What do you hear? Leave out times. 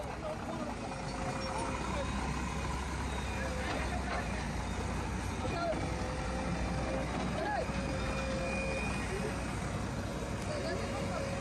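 Heavy diesel engines of a loaded Ashok Leyland tipper truck and a JCB 3DX backhoe loader running steadily, a low rumble with a steady whine over it, while voices talk in the background.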